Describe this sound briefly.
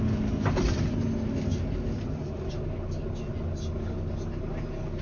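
Volvo B9TL double-decker bus's six-cylinder diesel engine running under way, heard from inside on the upper deck, its note rising and falling as the bus speeds up and eases off. A few sharp knocks from the bus body come through.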